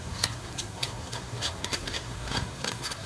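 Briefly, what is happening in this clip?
Sharp clicks and cracks of blue crab shell being picked apart by hand and with a metal spoon, over a steady low hum.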